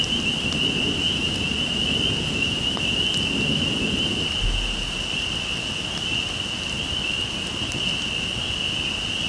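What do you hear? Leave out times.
A dense chorus of frogs peeping high and continuously, with a campfire crackling and giving a few sharp pops.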